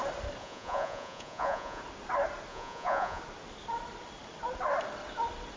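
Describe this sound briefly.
Distant hunting hounds baying on a hare's scent trail.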